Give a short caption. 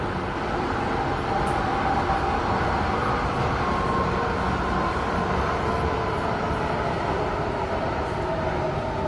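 Inside a 1988 DUEWAG B80D light-rail car running between stops: steady rolling rumble of wheels on rail, with a faint traction-motor whine that shifts slowly in pitch.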